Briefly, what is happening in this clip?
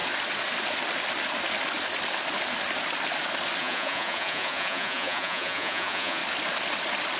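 Running stream water, a steady unbroken rush.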